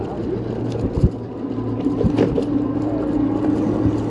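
Bicycle riding along with wind rushing on the microphone and a steady low hum underneath. Two short knocks from the bike come about a second in and again about halfway through.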